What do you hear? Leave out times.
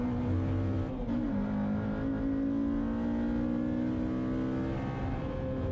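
Honda K24 four-cylinder engine in a Toyota MR2 at race pace, heard from inside the cabin, its revs climbing and falling through gear changes and braking.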